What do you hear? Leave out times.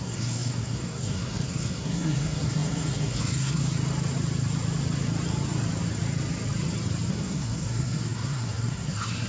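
Forest ambience: a steady, high-pitched insect drone over a low rumble, with a few faint short chirps.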